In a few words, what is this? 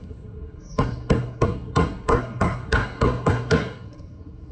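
hammer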